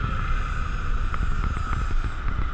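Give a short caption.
Mountain bike coasting fast down asphalt: wind rushing over the microphone with a low rumble, and a steady high whirr from the rolling wheels.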